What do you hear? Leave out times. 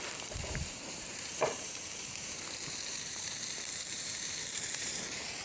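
Carrots, broccoli and celery sizzling in butter in a frying pan.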